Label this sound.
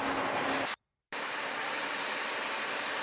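engine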